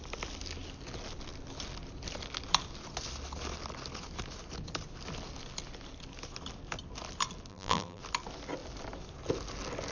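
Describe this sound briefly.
Close-miked ASMR trigger sounds: hands and fingernails tapping, scratching and crinkling on cardboard and a plastic blister pack, a dense run of small irregular clicks and crackles.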